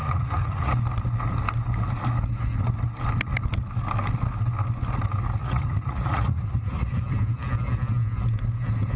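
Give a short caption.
Riding noise from an action camera mounted on a cyclocross bike racing over dirt and sand. Wind on the microphone and tyre and frame noise make a steady low noise, broken by frequent small knocks from bumps.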